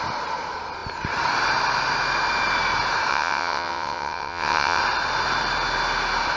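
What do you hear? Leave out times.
Electric drill boring a pilot hole through asphalt composite shingles into a wooden roof truss, its motor whining steadily.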